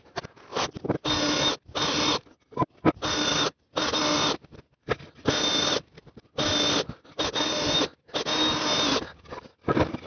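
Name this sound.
cordless drill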